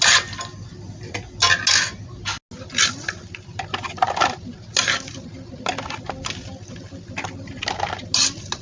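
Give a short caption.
A metal spoon scraping and clinking against a metal pan as oily dried-fish pickle is stirred and mixed.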